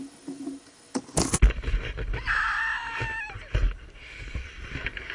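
Muffled knocking and low rumbling from a camera in a waterproof case being handled, starting with a sharp knock about one and a half seconds in. A brief high cry falls in pitch about three seconds in.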